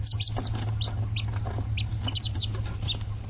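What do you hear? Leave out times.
Wood duck ducklings peeping.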